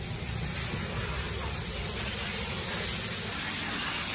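Steady hissing spray of water from a washer hose onto a motorcycle.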